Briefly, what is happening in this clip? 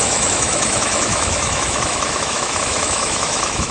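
Scania R tractor unit's diesel engine idling steadily.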